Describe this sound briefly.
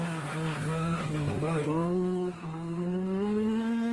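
Opel Adam rally car's engine running hard at high revs.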